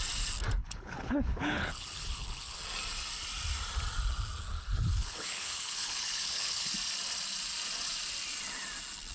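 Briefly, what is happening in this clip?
A spinning fishing reel's mechanism ratcheting steadily for most of the stretch.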